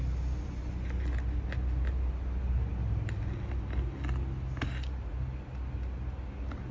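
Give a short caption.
Scattered small clicks, taps and scrapes of a smartphone's metal middle frame and plastic housing being handled and pressed together by hand, over a low steady hum.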